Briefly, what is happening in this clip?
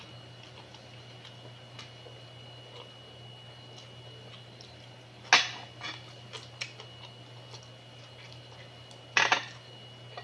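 Scattered sharp clinks and clatter of cutlery and mud-crab shell against a plate as the crab is eaten by hand.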